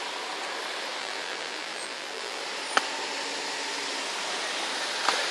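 Steady rushing noise, broken by two sharp knocks: one about halfway through and another about two seconds later.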